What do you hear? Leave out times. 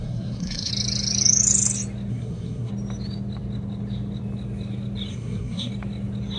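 Small songbirds calling.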